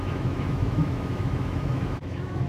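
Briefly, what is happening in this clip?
Inside a rubber-tyred Nippori-Toneri Liner automated guideway car as it runs.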